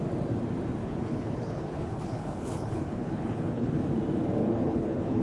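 Electric train running at the station platform, a steady rumble that grows slowly louder toward the end, with a couple of brief faint high hisses near the middle.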